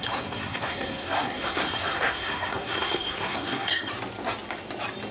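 Egg with green chillies sizzling in hot oil in a metal pot while a spatula scrapes and breaks it up, in quick repeated strokes against the pot. One brief metallic clink about three and a half seconds in.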